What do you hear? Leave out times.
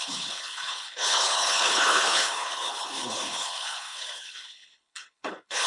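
Corded electric drill fitted with a 13 mm socket, running as it drives the bolts of a sewing machine stand.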